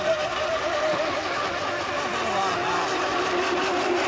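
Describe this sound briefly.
Radio-controlled 1/10-scale modern hydroplane racing boats running at speed.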